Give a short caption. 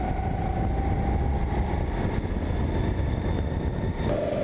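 Go-kart engine running hard, its pitch rising and falling repeatedly with the throttle through the laps.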